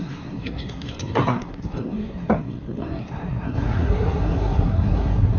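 Restaurant sounds: a few light clinks of a spoon against a stone stew pot amid background voices. About three and a half seconds in, these give way to a steady outdoor hiss of passing road traffic.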